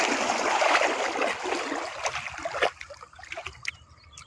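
Shallow river water splashing and sloshing around a man wading and grabbing by hand for a fish. About three seconds in there is a sharp knock, and the splashing drops away to faint drips and trickles.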